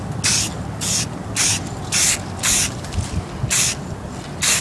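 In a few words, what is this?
spray can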